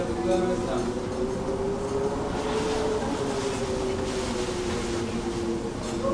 Osaka, Umeda Sky Building B2 level - wind from the elevator
recorded in the basement level of Umeda Sky Building. wind coming from elevator shafts whining in a slit between two sliding doors. many people around waiting in lines for a table in restaurants. level B2 is a food court.